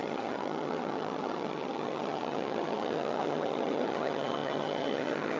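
Steady rushing background noise that swells slowly louder, with a faint thin high whistle for about a second near the end.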